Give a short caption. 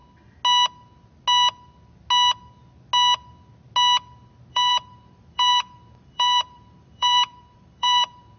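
Heart monitor beeping steadily.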